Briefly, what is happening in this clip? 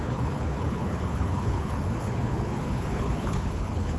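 Steady vehicle and road traffic noise, an even rumble and hiss.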